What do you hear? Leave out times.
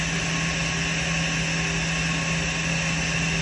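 Airbus A320's jet engines idling at the gate: a loud, steady whine and rush with a low hum under it. The engines are kept running because the APU is inoperative and ground power is not yet connected.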